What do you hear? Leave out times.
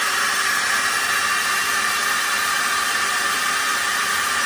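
Handheld hair dryer running steadily on the hair: an even rush of blown air with a faint thin whine riding over it.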